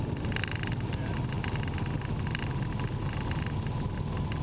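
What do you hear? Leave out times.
Motorcycle engine running steadily under way, heard from a camera mounted on the bike, with wind noise over the microphone.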